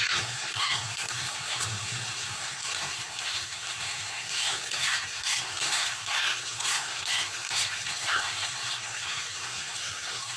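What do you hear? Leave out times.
Metal spoon and metal spatula scraping and knocking, many short clacks, against a mortar and a frying pan as chili paste is scraped into the pan and stirred through the jengkol, tempe and vegetables, over a steady sizzle of frying.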